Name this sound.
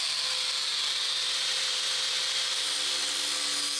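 power tool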